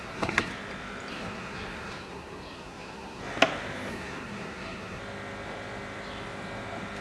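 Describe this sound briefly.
A few short, light clicks and knocks as the old fuel filter and its housing lid from a 3.0 diesel Audi Q7 are handled.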